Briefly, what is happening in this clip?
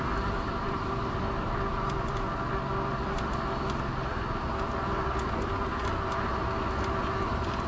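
Fat-tire e-bike in motion: a steady hum from the drive and tyres on the road, with wind rumbling on the microphone.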